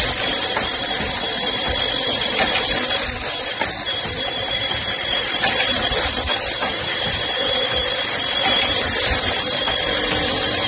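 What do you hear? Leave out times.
Automatic face-mask making machine running in its cycle.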